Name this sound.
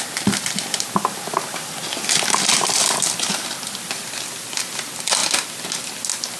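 plastic wrap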